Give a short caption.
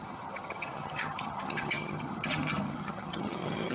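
Scattered light metallic clicks and taps of a connecting rod cap, bearing shell and shims being fitted by hand back onto the crankshaft of an old John Deere Model E hit-and-miss engine.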